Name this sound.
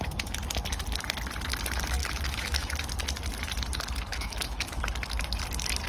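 swan cygnet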